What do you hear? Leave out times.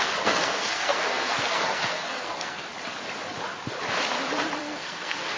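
Polar bear splashing and churning pool water as it wrestles a floating blue plastic tank.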